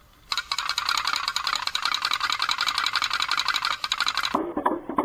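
Homemade membrane pop-pop boiler clicking rapidly and evenly as its diaphragm pulses, driving the boat's seesaw tail. About four and a half seconds in, the clicking turns slower and duller, about three or four a second.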